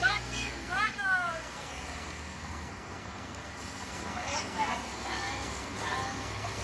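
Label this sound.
vehicle engine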